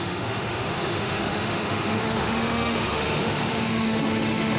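Tanker truck driving along a road: its engine runs and its tyres roll, a steady drone with a low humming note that starts abruptly.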